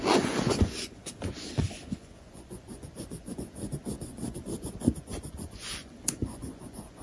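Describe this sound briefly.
Pencil scratching on a sheet of paper as lines are sketched, faint.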